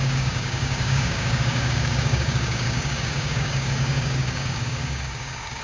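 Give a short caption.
1957 GMC 100 pickup's engine running on fuel poured into the carburetor, with the throttle worked by hand at the carburetor.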